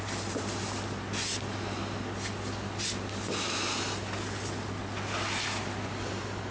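Gloved hands handling a paperback manga volume: several soft swishes and rustles of paper and cover as it is tilted, turned over and bent open at the spine, over a steady low hum.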